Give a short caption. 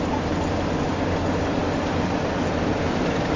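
Diesel-electric locomotive NSU 52's Sulzer diesel engine running steadily at low power as the locomotive creeps toward the carriage.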